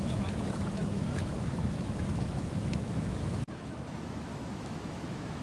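Seawater washing and surging around mussel-covered tide-pool rocks close to the microphone, a dense rush with many small crackles and splashes. About two-thirds of the way through it cuts abruptly to softer, steadier surf.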